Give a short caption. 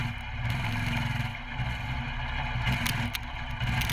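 Coleman CT200U mini bike's 196cc single-cylinder engine running under way.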